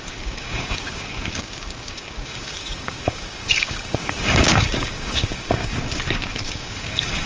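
A hooked largemouth bass splashing at the surface and being swung out of the water onto the rock, a sudden splash about four and a half seconds in that is the loudest moment, over a low steady rumble.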